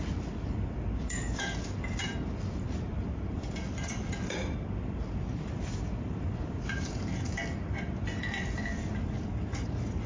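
Light clinks and taps of hard household items being handled and set down, a few ringing briefly; the sharpest knock comes about four and a half seconds in, with a run of small clinks later on.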